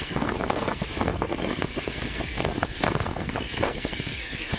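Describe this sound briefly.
Wind buffeting an action camera's microphone while riding a mountain bike on a concrete road, over tyre rumble and frequent irregular rattles from the bike.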